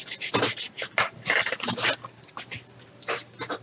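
A trading card being slid into a clear plastic sleeve and rigid top loader: soft, scratchy plastic rustling and scraping with a couple of sharp ticks, thinning out in the last second or two.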